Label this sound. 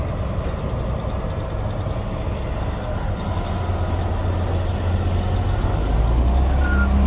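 dump truck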